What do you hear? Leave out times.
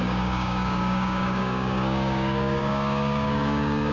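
Suzuki SV650 90-degree V-twin engine at racing speed, heard from on the bike. Its pitch climbs under hard acceleration and drops sharply several times at gear changes and braking.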